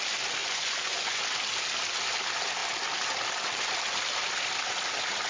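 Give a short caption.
Steady rushing of a waterfall: a constant hiss of falling water.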